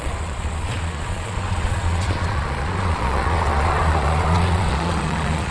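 Outdoor ambience with a rushing noise that swells over a few seconds and fades again, as a vehicle passes, over a low rumble of wind or handling on the microphone.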